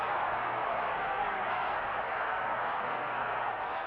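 Steady hiss from an old archival film soundtrack, with a faint low hum, even and unchanging throughout.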